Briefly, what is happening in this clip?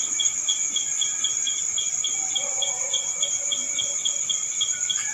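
Night insects chirping.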